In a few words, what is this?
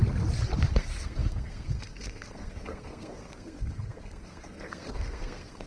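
wind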